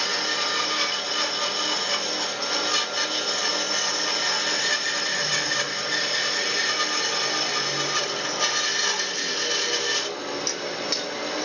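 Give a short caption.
Bandsaw running and cutting a curve through a softwood block, a steady machine hum under the rasp of the blade in the wood, with a couple of brief dips.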